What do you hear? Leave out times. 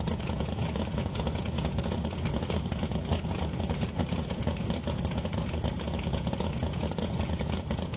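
Nitrous Pro Mod drag cars' V8 engines idling loudly and steadily at the starting line before staging.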